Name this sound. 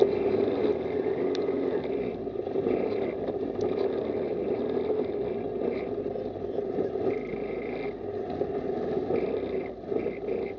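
buggy engine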